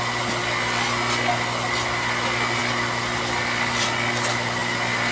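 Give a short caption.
Small electric water pump motor running steadily.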